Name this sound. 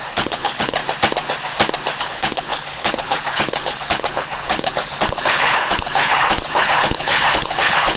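gunshot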